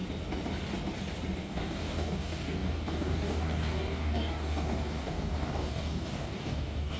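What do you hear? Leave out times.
Diesel-hauled passenger train passing at close range.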